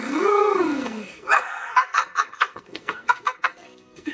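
Miniature Pinscher puppy barking in play: a long rising-and-falling cry at the start, then a quick run of short high yaps, about four a second, and one more bark near the end.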